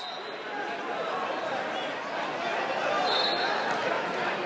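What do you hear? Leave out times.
Spectators shouting and chattering in a large gym during a wrestling match.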